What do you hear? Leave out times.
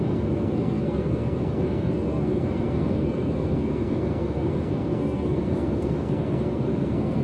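An airliner's jet engines and the airflow, heard inside the cabin during the climb after takeoff: a steady low roar with a constant hum running through it.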